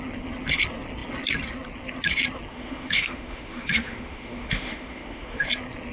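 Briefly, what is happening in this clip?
Bicycle being ridden.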